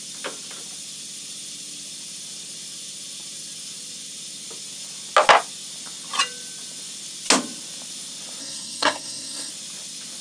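Sharp metal clanks and knocks of tooling and a wrench being handled at a mill-drill spindle while the cutter is changed to a fly cutter. The loudest is a quick double clank about halfway through, followed by single knocks roughly one, two and three and a half seconds later, over a steady low hiss.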